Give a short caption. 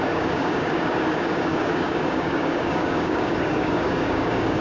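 Steady cockpit noise of a Cessna Citation jet in flight: an even rushing rumble of airflow and its twin turbofan engines.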